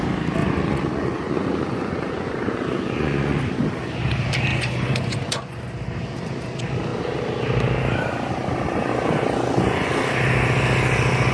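An engine running steadily, a low drone with a constant pitch that grows louder over the last couple of seconds; a few sharp clicks come about four and a half seconds in.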